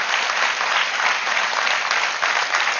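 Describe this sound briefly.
Large audience applauding, many hands clapping at once; it starts suddenly and holds steady.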